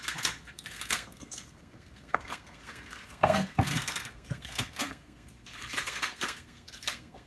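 Knife chopping and scraping on a wooden cutting board, dicing pepper in several short bouts of quick cuts, with one louder knock about three and a half seconds in.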